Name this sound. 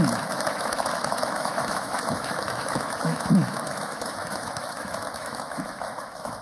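applause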